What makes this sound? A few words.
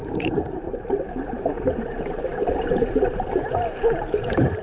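water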